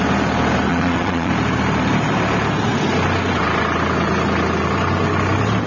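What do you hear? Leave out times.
Sonalika Sikander 47 RX tractor's diesel engine running steadily under way, heard from the driver's seat. Its low note shifts a little a few times as the engine speed changes.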